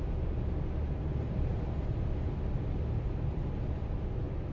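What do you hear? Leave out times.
Steady road and engine noise heard inside a car's cabin while it drives along a motorway, mostly a low rumble with a faint steady hum.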